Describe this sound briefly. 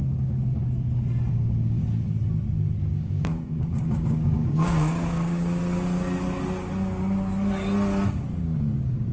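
Mazda RX-8 twin-rotor Wankel engine on a test run after a fuel pump replacement. It is first revved in three quick blips over its idle.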